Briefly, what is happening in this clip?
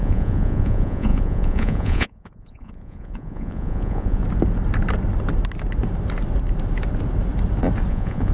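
Car driving slowly, its engine and road noise heard from inside the cabin, with small clicks and rattles and a faint tone that rises slowly in pitch.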